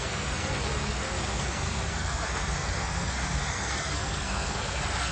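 Steady rushing of water from a small artificial waterfall splashing into a zoo pool, with faint distant voices about a second in.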